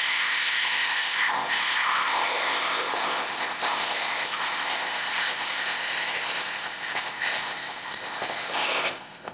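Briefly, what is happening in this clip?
A DHC2000 oxy-acetylene cutting torch hissing steadily as it cuts through chromoly tubing.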